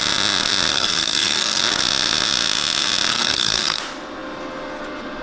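Prime Weld MIG180 MIG welder laying a short bead to fill a pinhole in a weld, the arc giving a steady hiss for about four seconds before it cuts off suddenly.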